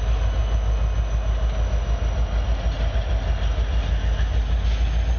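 Norfolk Southern diesel-electric locomotives moving slowly through a rail yard: a loud, steady deep engine rumble, with a single short click about four and a half seconds in.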